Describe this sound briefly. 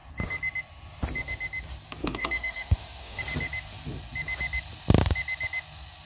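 Midland weather alert radio sounding its alarm.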